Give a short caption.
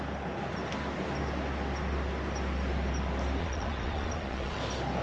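Steady rain falling.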